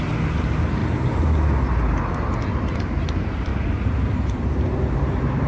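Distant road traffic: a steady low rumble of passing vehicles that swells briefly about a second in.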